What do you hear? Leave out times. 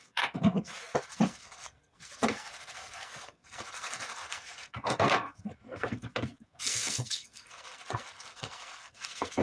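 Dishwashing at a kitchen sink: plastic containers and a plastic cutting board knocking and clattering against the sink, with the tap running in several long stretches.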